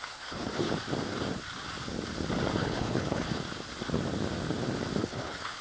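Wind buffeting a moving camera's microphone in uneven gusts of rumble, over a steady hiss of movement across snow.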